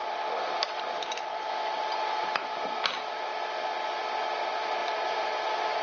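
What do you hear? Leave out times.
ShopBot CNC router spindle running steadily, a whir with a constant high whine, with scattered light clicks and knocks.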